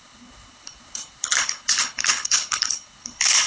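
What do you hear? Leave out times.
Small cosmetic bottles being handled on the table.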